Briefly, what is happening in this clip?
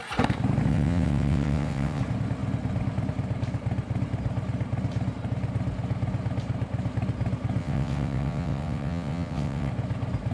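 Harley-Davidson V-twin bagger engine breathing through Bassani DNT slip-on mufflers with three-step baffles.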